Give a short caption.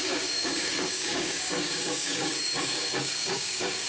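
Steam locomotive No. 152 working past under power.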